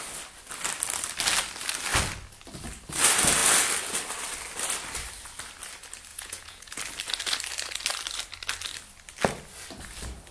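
Plastic packaging crinkling and cardboard box flaps being handled while a boxed parts kit is unpacked, in soft, uneven rustles with a sharp knock near the end.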